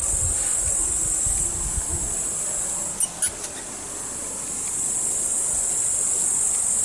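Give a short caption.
Summer insects chirring steadily in a continuous high-pitched chorus that swells and fades in level.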